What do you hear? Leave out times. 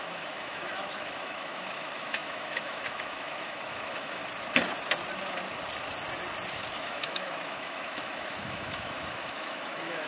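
Steady hum of idling police vehicles with indistinct voices in the background. A few sharp clicks and knocks.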